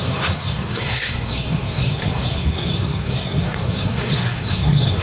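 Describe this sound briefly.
Outdoor rural ambience: scattered bird chirps over a steady low rumble.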